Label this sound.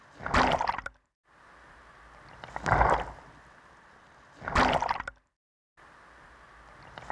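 water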